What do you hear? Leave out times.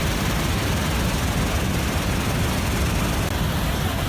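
Steady, loud rush of a large waterfall: a wide river pouring over rock ledges into churning white water.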